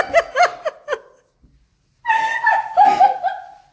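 A young woman laughing in quick high-pitched bursts that break off about a second in; after a short pause, a second burst of laughter comes about halfway through.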